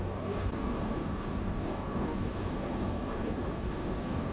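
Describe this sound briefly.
Steady cabin drone inside an E-3A AWACS aircraft, with a faint steady whine above it.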